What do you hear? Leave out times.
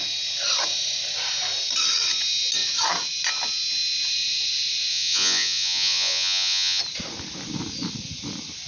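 Beef tripe with chillies and greens sizzling and hissing in an aluminium wok, with a few clicks of the ladle against the pan.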